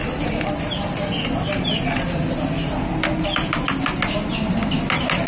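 Two quick runs of sharp light clicks, a thin stick tapping against a plastic tub as it works seeds into potting mix. Faint bird chirps in the background.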